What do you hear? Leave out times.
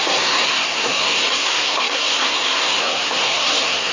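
Beef bhuna gosht frying in oil in an aluminium pot, with a steady sizzle, while a spatula stirs and scrapes through it with scattered light clicks against the pot.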